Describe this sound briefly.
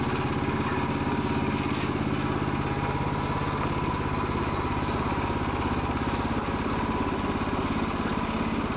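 A small petrol engine running steadily.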